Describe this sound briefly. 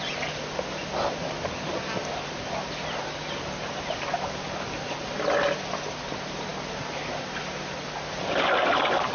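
Animals at a waterhole drinking and splashing: short bursts of sloshing water.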